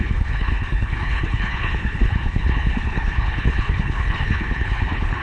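Steady outdoor ambience dominated by a fluttering low rumble of wind on the microphone, with a constant high hiss above it.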